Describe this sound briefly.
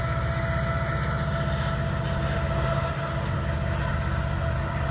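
A set of EMD SD70ACE diesel-electric locomotives working hard upgrade: the deep, steady drone of their two-stroke prime movers with a steady high whine over it, mixed with the rumble of wheels on the rails.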